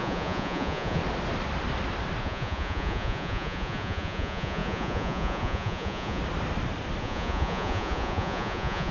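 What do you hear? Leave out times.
Ocean surf breaking into a rocky canyon: a continuous wash of waves that swells and eases.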